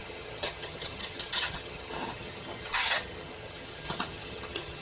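Irregular clicks and knocks of small objects being handled and set down while someone rummages at a cluttered desk, about half a dozen in all, the loudest about three seconds in.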